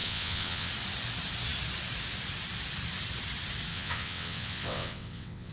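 A swarm of about thirty small DASH six-legged robots scuttling across a hard concrete floor at once, their many tiny motors and legs merging into one dense, high hiss. It starts abruptly just after the start and cuts off all together about four and a half seconds in.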